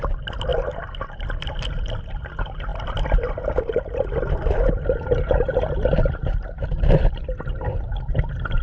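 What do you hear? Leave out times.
Muffled underwater water noise from a camera held under a lake's surface.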